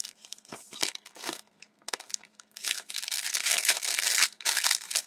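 Plastic wrapper of a trading-card pack crinkling as it is handled and torn open. There are a few light clicks first, then dense crinkling from about three seconds in.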